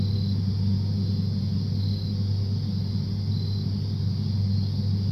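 A steady, unexplained low humming noise, with crickets chirping over it: a continuous high buzz and short high chirps about every second and a half.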